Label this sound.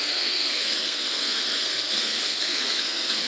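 hairspray can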